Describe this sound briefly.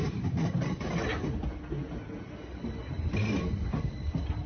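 Class 455 electric multiple unit running slowly over pointwork, with a low rumble of wheels on rail.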